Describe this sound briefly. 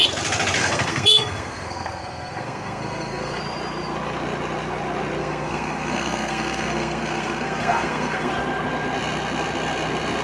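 Motor scooter running steadily on the move.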